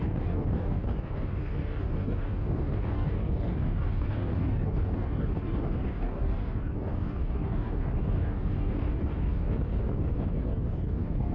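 Steady wind rushing over the microphone, over the low drone of a motorcycle engine and tyres cruising at road speed.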